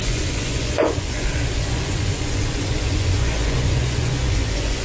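A single short clink of a ceramic jar lid about a second in, as the salt jar is opened, over a steady low rumble.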